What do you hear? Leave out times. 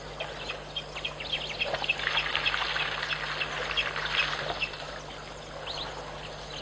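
African elephants drinking in a waterhole: water pours and splashes from their trunks in irregular gushes, a few of them louder.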